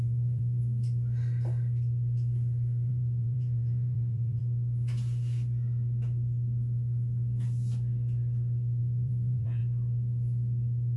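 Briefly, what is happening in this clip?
A steady low-pitched hum that does not change, with a few faint soft taps and rustles over it.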